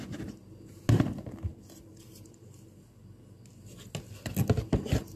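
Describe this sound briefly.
Plastic reagent bottles being handled and set down inside a cardboard kit box: a run of knocks and scrapes.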